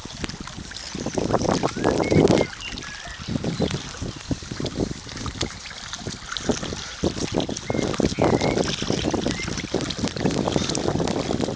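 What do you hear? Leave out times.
Gusting wind buffeting the microphone over small waves lapping against the stones of a lakeshore, the noise swelling and dropping unevenly.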